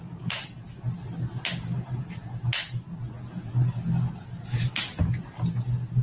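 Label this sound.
clicks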